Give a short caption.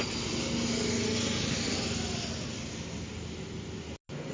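Road traffic on a town street: cars and motorcycles passing.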